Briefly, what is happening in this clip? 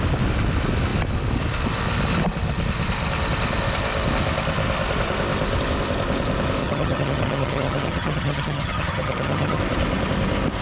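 Small motorcycle engine running while riding at road speed.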